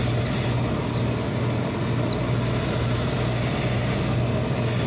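Industrial hose-fed steam iron pressing wool suit trousers over a steady low mechanical hum, with short hisses of steam, the clearest about four and a half seconds in.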